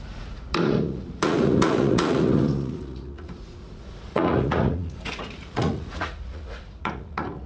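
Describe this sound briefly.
A cordless drill drives a spot weld cutter into the Morris Minor's engine-bay sheet steel.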